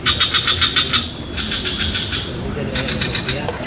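Insects calling: a steady high-pitched drone with a cricket chirping over it in rapid pulse trains of about ten pulses a second, twice in the first half and once more faintly near the end.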